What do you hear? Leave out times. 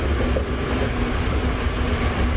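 Toei 5300 series electric train with a Mitsubishi GTO-VVVF inverter, heard from inside the car while it runs: a steady low rumble of wheels on rail with a faint motor whine over it.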